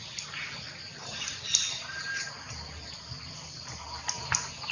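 Outdoor ambience: a steady high insect drone with scattered light clicks, a brief thin tone about two seconds in, and a short high call near the end.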